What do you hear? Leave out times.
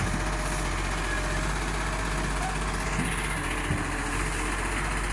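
Garbage truck's diesel engine running steadily close by, with several short hisses of air and scattered knocks as it lifts a wheelie bin at its side.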